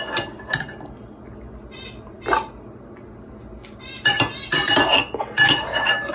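Kitchenware being handled on a counter: a series of sharp clinks and knocks with brief ringing, a few at the start, one alone a little later, then a quick run of them about halfway through.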